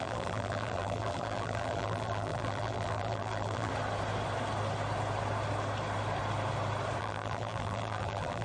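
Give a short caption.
A Cat 432F2 backhoe loader's diesel engine runs steadily at working speed, driving a hydraulic chain-saw attachment that is cutting into a stone block. The result is a constant low engine hum under a dense, even grinding noise.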